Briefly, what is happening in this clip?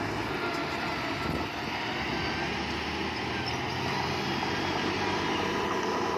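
Crawler bulldozer working: a steady engine with high squealing from its steel tracks.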